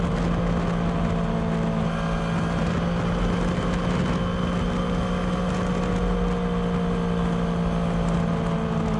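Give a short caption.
Suzuki GSX-R750's inline-four engine running at a steady cruising pitch on the move.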